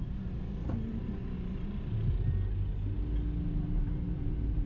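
Road vehicle engine running at a standstill, then pulling away from the stop. A low rumble grows louder about two and a half seconds in, with a brief click about half a second in.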